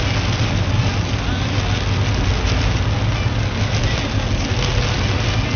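Steady road and tyre noise on a flooded road with rain beating on the car, heard from inside a Mercedes-Benz C-Class as it drives through heavy rain: a constant low rumble under an even hiss.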